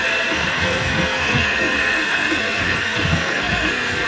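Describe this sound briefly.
Electric hand mixer running steadily, its beaters creaming softened butter and sugar in a ceramic bowl.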